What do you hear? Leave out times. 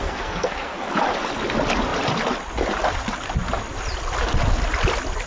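Rough sea surf washing and splashing, uneven, with scattered sharper splashes and low rumble.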